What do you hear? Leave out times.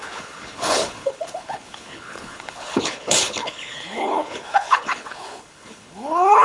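Kitten yowling and growling.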